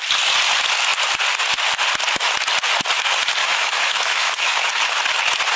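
Audience applauding the end of the piece: loud, dense clapping that swells up within half a second, with single sharp claps standing out.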